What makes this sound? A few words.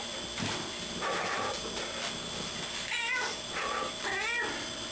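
cat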